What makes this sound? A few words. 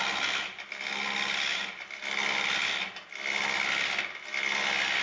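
wood lathe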